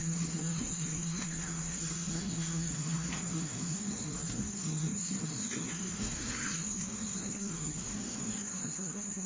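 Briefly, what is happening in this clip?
Steady, high-pitched chorus of insects.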